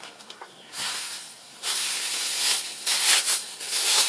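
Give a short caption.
Grilling and cooking-utensil sounds.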